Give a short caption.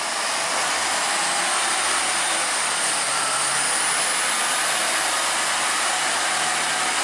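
Class 166 diesel multiple unit 166220's diesel engines running.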